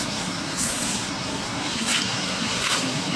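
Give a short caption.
Knife work and tearing on a rack of beef short ribs: irregular scraping and peeling strokes as the membrane and fat are stripped from the rib plate on a plastic cutting board, over a steady background hum.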